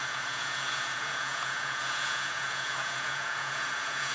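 Motorboat running at speed: a steady low engine drone under a constant rush of wind and water.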